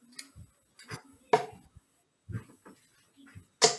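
Darts striking a Winmau Blade 6 sisal bristle dartboard: two loud thuds, about 1.3 and 3.7 seconds in, with softer knocks between them.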